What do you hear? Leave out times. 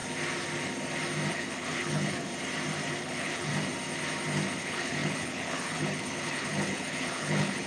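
Hotpoint front-loading washing machine on a rinse, its motor turning the drum slowly with water inside.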